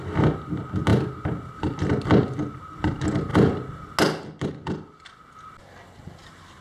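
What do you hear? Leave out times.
Hand pop-rivet tool being worked to set rivets through a metal edge strip on a kayak hull: a run of clicks and knocks.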